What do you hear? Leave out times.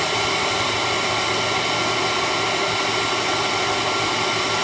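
fbots fcarve PCB Master CNC engraver's spindle running at high speed while its bit engraves aluminium: a steady whine of several held tones over an even cutting hiss.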